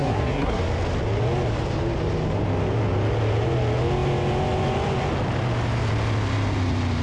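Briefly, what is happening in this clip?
Dirt late model V8 race engines at racing speed, the engine note climbing on each straight and dropping off into the turns, over and over.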